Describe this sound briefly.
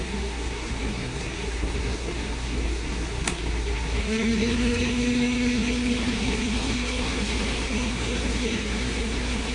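A steady mechanical hum.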